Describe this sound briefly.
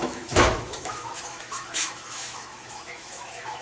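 Baking tray pushed into a kitchen oven.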